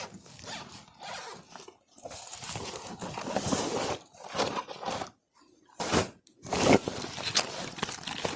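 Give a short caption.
Plastic tarp rustling and crinkling as it is pulled from a backpack and handled, with dry leaves crunching underfoot.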